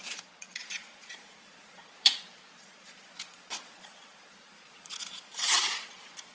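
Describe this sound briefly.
Knife and fork cutting through crisp, slightly burnt toast on a ceramic plate, with irregular crunches as the toast is cut and chewed.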